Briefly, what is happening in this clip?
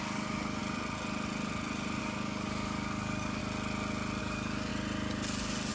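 Electric shearing handpiece running with a steady buzz while shearing llama fleece.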